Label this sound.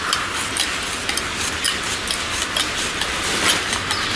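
clicks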